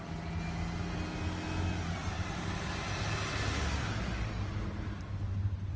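2011 Blue Bird Vision school bus driving past, its engine and tyre noise swelling to the loudest about three seconds in and fading as it goes by.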